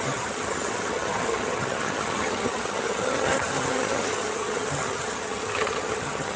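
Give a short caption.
Honey bees buzzing over an open hive box with its frames exposed, a steady hum, with a few faint clicks.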